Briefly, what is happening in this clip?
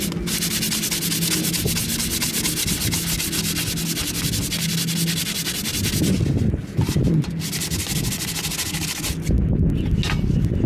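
Hand sanding a bare wooden walking stick with sandpaper: a steady scratchy rubbing, broken by short pauses between passes.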